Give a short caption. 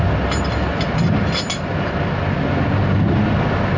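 Steel tie-down chains and chain load binders clinking and clanking in short irregular clicks as they are hooked on and tensioned to lash a tram down on a trailer, over a steady mechanical hum.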